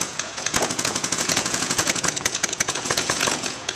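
Paintball markers firing rapid strings of shots, many sharp pops a second, with bursts overlapping.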